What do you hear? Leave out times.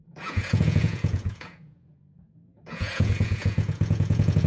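Big-bore GY6 four-stroke single-cylinder scooter engine being started cold on its automatic choke.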